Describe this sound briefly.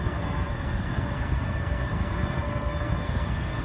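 Inside a Metro-Cammell electric multiple unit on the MTR East Rail Line, running at steady speed: a loud, even rumble of wheels on rails, with several steady whining tones from the train above it.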